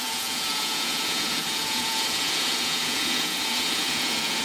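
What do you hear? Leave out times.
Milling machine spindle spinning up with a rising whine and running steadily while the tool cuts a small metal ball-shaped part.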